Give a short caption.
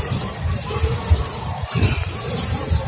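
Outdoor field ambience: wind rumbling on the phone's microphone, under a thin steady high whine and a few short swells of high hiss.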